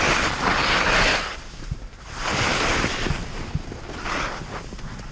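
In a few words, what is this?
snow scraping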